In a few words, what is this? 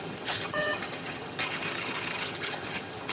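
robot beep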